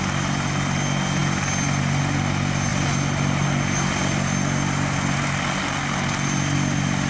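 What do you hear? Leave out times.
Two Army Air Corps Apache attack helicopters running on the ground, their turboshaft engines and turning rotors giving a loud, steady thrum with a constant high-pitched turbine whine. The pitch and level do not change; the helicopters do not lift off.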